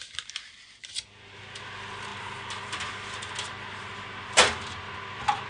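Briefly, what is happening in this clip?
Kitchen handling sounds: an electric oven hums steadily while its door is open and a baking tray is handled.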